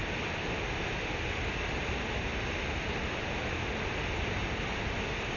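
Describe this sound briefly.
Water from a large concrete fountain cascading out of square tubes and splashing into its pool, a steady rushing with no breaks.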